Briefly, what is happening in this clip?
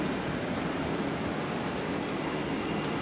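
Steady outdoor background noise: indistinct distant voices and road traffic.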